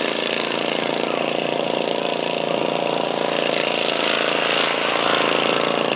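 Modified pulling garden tractor's engine running hard under load as it drags a weight-transfer sled, a loud, fast, steady engine note that holds its pitch.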